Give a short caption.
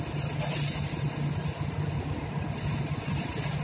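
Steady low drone of a ship's machinery at sea, with a few short sharp clatters.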